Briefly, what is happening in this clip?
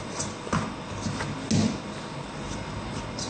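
Soft cookie dough being pressed and rubbed around a stainless steel mixing bowl to gather the finished dough into a ball.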